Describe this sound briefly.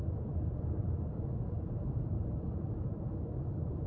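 Steady road and tyre rumble with engine noise inside a car's cabin while cruising at highway speed.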